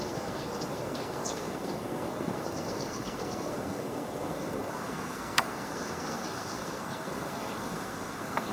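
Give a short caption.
Steady outdoor background noise with small birds chirping on and off throughout.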